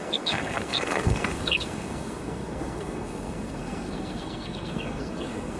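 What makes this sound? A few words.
chicken chick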